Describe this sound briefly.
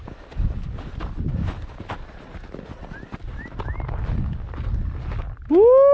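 A golden retriever howling in several drawn-out howls along with a siren that wails in slow falling and rising sweeps.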